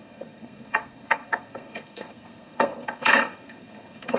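Metal pliers clicking and clinking against a metal hose clamp as it is worked onto a plastic hose: a scatter of sharp ticks, the loudest about three seconds in.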